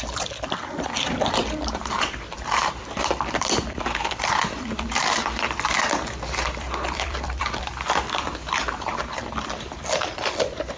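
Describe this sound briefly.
Two golden retrievers, an adult and a puppy, biting and chewing raw green bell peppers.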